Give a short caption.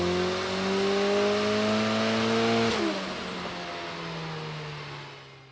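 Datsun 1600's turbocharged FJ20T four-cylinder engine doing a pull on a chassis dyno.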